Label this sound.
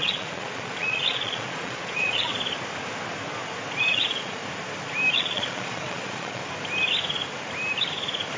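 bird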